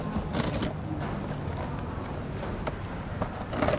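Scissors snipping red plastic strapping over a cardboard-covered woven plastic sack, with crinkling of the cardboard and sack: several short crackly rustles, the loudest near the end.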